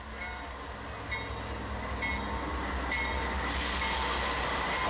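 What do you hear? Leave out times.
GE AC4400CW diesel locomotive approaching and passing close by.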